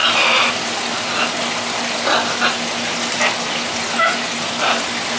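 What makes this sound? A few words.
parrot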